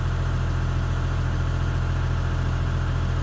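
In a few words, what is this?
excavator engine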